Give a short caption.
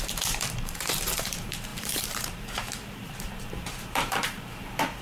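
Foil wrapper of a 2020-21 Upper Deck Metal Universe hockey card pack being torn open and crinkled in the hands.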